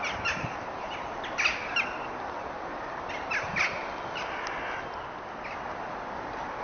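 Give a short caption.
Crows cawing outdoors in short, scattered calls, some in quick pairs, over a faint steady background hush.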